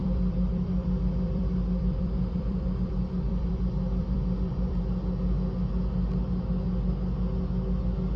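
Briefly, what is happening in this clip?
Cabin noise inside a Boeing 717-200 taxiing: a steady, loud low rumble from its rear-mounted Rolls-Royce BR715 engines at taxi power and the rolling airframe, with a steady droning hum that pulses rapidly.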